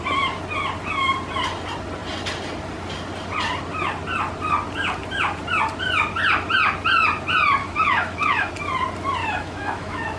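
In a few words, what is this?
puppy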